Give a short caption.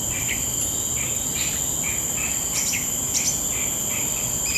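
Crickets and other insects trilling in a steady high drone.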